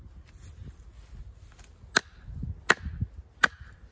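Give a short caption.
Hatchet blows on the top of a wooden post, driving it into the ground.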